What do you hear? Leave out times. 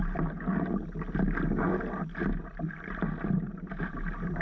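Water sloshing and slapping against a stand-up paddleboard close to the microphone, with paddle strokes through the water and frequent small irregular knocks and splashes.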